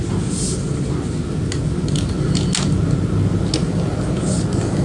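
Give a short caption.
Plastic joints and panels of a Transformers MP-39 Sunstreaker figure clicking and snapping as it is transformed by hand.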